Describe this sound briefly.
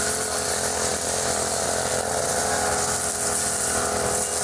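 Backpack brush cutters' small petrol engines running steadily while cutting grass, their pitch wavering a little.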